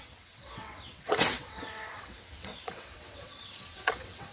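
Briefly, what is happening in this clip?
Handling of a plastic blender jar as cut lime and garlic are put in, with a few sharp knocks and clatters.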